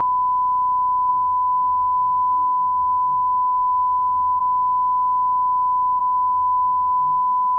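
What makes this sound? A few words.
test tone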